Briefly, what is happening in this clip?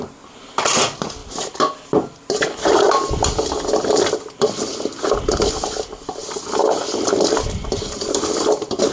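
Diced sweet potatoes and vegetables being tossed and stirred in a stainless steel mixing bowl: pieces tumbling and sliding against the metal, with a spatula scraping and knocking on the bowl.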